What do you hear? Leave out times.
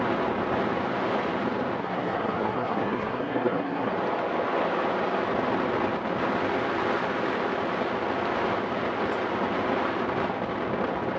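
Steady rush of airflow buffeting the microphone of a camera mounted on a hang glider in flight.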